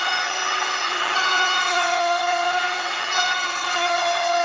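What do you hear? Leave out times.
Plunge router running and cutting a shallow hinge recess into softwood: a steady high whine over the noise of the cut, its pitch wavering slightly.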